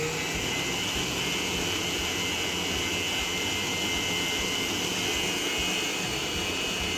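Electric stand mixer running at high speed, its motor giving a steady high whine as the beater mixes red velvet cake batter in a stainless steel bowl.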